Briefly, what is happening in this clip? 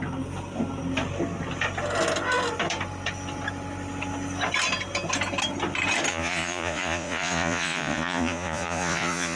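JCB backhoe loader's diesel engine running as the machine drives.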